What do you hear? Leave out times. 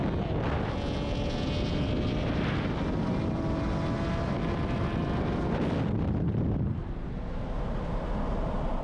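A car at highway speed.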